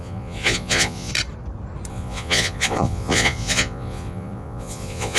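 Pistol-grip grease gun being pumped by hand into the grease fitting of a John Deere mower-deck pulley spindle: a run of small, irregular metallic clicks, the sharpest about three seconds in, as grease goes in against light back pressure.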